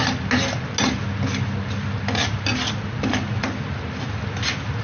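A metal spoon stirring semolina frying in desi ghee in a pan, scraping against the pan bottom in irregular strokes, with a light sizzle underneath.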